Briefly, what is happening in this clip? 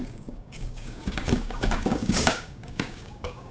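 A cardboard Topps Luminaries card box being slid out of its sleeve and handled: cardboard scraping and rustling, with four sharp knocks.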